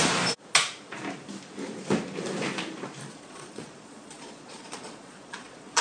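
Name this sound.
ambience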